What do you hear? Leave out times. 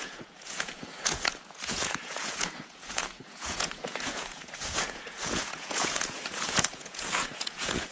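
Footsteps of a person walking through dry grass and brush.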